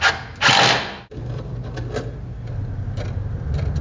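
Power drill-driver driving 1-inch screws to fasten a metal drawer slide, in short loud bursts during the first second or so. After an abrupt cut, a quieter steady low hum with faint ticks follows.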